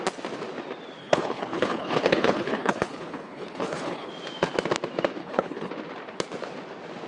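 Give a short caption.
Fireworks going off all around: a steady run of bangs and crackling bursts, many close together.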